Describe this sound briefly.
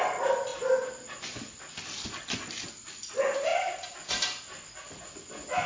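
Young Labrador puppy whining and yelping in short, often falling calls, in clusters, excited by someone arriving.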